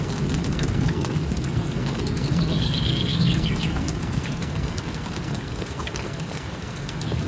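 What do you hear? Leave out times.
Steady rain falling on roofs and gardens, with a low rumble underneath.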